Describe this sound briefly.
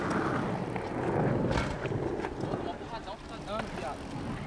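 Mountain-bike tyres rolling over hard pavement, with a few sharp knocks and people's voices in the background.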